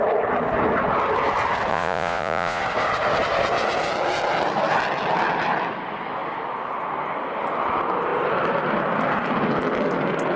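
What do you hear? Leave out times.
Loud jet noise from a JASDF F-15 fighter's twin turbofan engines as it maneuvers overhead, with a slowly sweeping, shifting tone as the jet's angle and distance change.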